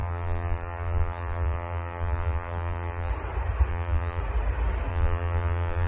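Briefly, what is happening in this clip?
Insects trilling steadily in a continuous high-pitched chorus, over a faint low rumble.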